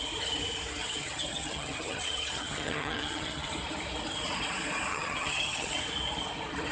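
Loud, steady din of steel rolling mill machinery running: motor-driven roller table and mill equipment clattering and humming, with a steady high whine over it.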